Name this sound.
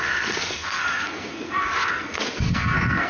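foliage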